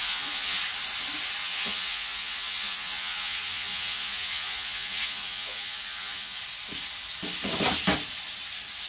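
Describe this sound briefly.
Chicken pieces sizzling in hot oil in a pan as they are stirred with a silicone spatula. There is a steady frying hiss.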